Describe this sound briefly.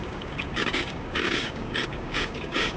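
Close-miked eating of a lettuce salad with croutons: irregular crunching and chewing, with a plastic fork clicking and scraping against a plastic takeout container.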